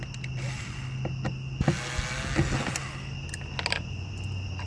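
Small cordless electric screwdriver running as it backs out the screws holding the xenon HID ballast to a BMW E46 headlight housing, a low steady hum that pauses about three seconds in and picks up again slightly lower, with scattered sharp clicks. Crickets chirp steadily in the background.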